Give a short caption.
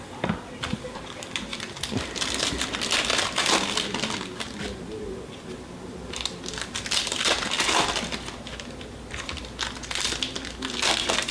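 Foil trading-card packs being torn open and their wrappers crinkled, with cards handled between.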